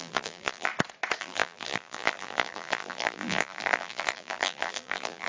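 A small group of people applauding, with sharp, distinct hand claps close by standing out over the rest.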